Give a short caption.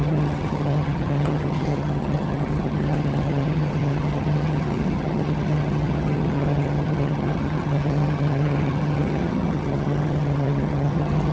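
Stockholm Metro C6 subway car running at speed, heard from inside the passenger compartment.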